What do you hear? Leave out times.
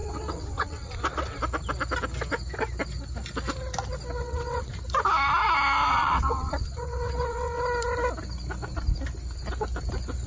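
A flock of chickens clucking and calling, with drawn-out hen calls repeating throughout.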